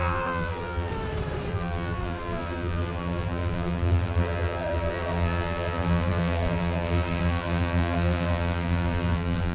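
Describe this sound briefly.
A convoy of WWII military jeeps driving slowly past, their engines running steadily.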